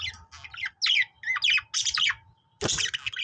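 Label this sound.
budgerigar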